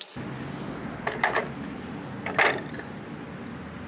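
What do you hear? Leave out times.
Metal snips cutting sheet lead in sharp clicks, with cut lead pieces clinking as they are handled and dropped.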